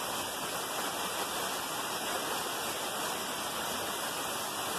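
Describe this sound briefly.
Waterfall cascading over rocks: a steady, unbroken rush of white water heard close up.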